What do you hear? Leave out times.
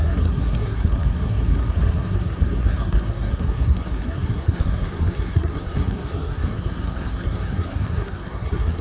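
McCormick International B275's four-cylinder diesel engine running steadily under load as the tractor pulls a plough through stubble, a heavy low throb that grows slightly louder as it draws closer.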